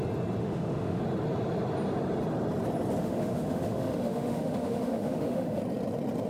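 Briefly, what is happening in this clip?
Jet airliner cabin noise during the landing rollout: a steady rumble from the engines and the wheels on the runway.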